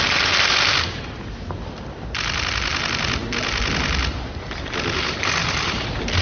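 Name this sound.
camera shutter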